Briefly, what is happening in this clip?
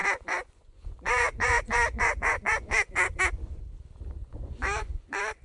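Duck call blown in loud runs of mallard-hen quacks: about ten quick quacks, a short pause, about nine more.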